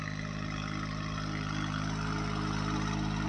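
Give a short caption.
VST Shakti MT 225 mini tractor's diesel engine running steadily under load while pulling a disc harrow. It grows gradually louder as the tractor approaches.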